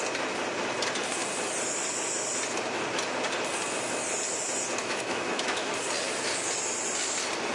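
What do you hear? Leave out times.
Automatic wet-wipe packaging line running: a loud, continuous mechanical clatter from the conveyors and wrapping machine.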